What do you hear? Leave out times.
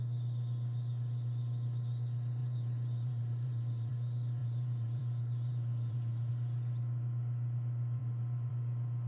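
Metal lathe running with a steady low hum while a twist drill in the tailstock chuck is fed into spinning Delrin stock.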